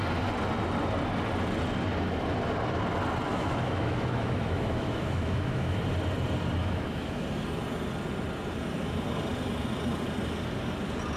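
Jet engines of a twin-engine airliner running as it rolls along the runway: a steady roar with a strong low hum that eases slightly about two-thirds of the way through.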